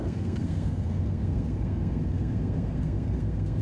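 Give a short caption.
Steady running rumble of an express train's passenger coach heard from inside the coach, with a constant low hum under it.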